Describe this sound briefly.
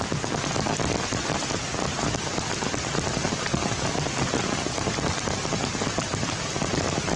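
Steady rain falling: an even, unbroken hiss that holds at the same level throughout.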